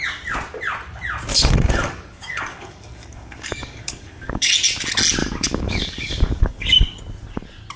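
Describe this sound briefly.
Budgerigars chirping and squawking.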